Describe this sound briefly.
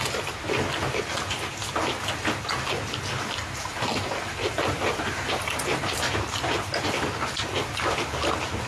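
A person eating: chewing with many short, irregular mouth clicks and smacks.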